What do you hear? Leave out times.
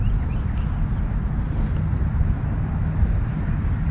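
Wind buffeting the microphone as a steady low rumble.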